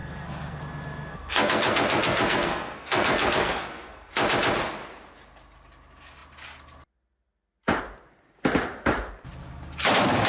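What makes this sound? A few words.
machine gun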